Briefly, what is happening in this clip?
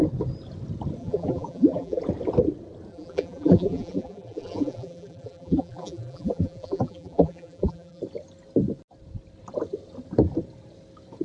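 Small waves slapping and knocking against the hull of a bass boat: a run of irregular low thumps, with a faint steady hum that comes and goes.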